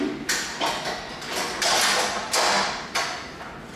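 Several metal clanks and knocks from Pilates reformers being adjusted, footbars being set to the high bar position, each knock ringing briefly.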